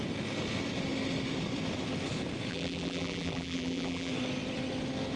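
Ducati Panigale V4R's 998 cc V4 engine holding a steady note at cruising speed in fourth gear, about 110 km/h. Heavy wind rush on the microphone is louder than the engine.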